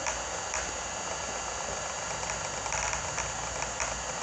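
Light clicks and taps of a DJI Mavic Pro drone's plastic body being handled and stood upright on a table: a few single clicks, then a quick rattly run of them about three seconds in, over a steady faint hiss.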